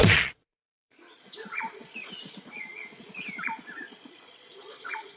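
A sudden loud burst, like a hit, right at the start. Then birds chirping and calling, with quick downward-sliding chirps and a rapid low pulsing call underneath.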